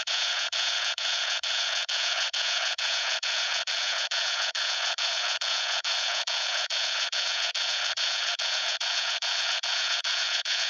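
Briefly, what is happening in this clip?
Loud, steady static-like hiss with a fast, even crackle of clicks running through it: audio sped up so far that the narration has blurred into noise.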